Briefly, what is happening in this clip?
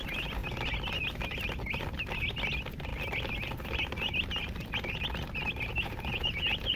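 A flock of domestic chicks peeping continuously: many high-pitched chirps overlapping in a steady, unbroken chorus.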